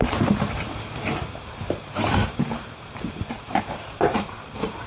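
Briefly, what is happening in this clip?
Golden retriever ripping and chewing an empty cardboard tissue box: irregular cardboard crunches, tears and rustles in quick clusters.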